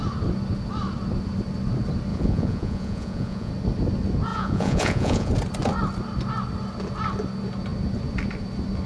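Short animal calls repeated about every half second in a few runs. A cluster of sharp clicks or knocks about five seconds in is the loudest part, over a steady low hum.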